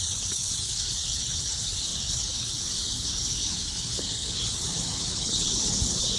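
Steady outdoor background: an even high hiss over a low rumble, with one faint tap about five and a half seconds in.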